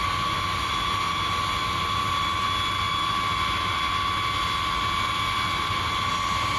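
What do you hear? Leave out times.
B-52 bomber's eight Pratt & Whitney TF33 turbofan jet engines running steadily at low power, a constant high whine over a broad rumble.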